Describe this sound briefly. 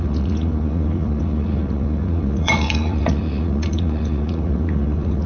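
Metal spoon clinking against a ceramic soup bowl.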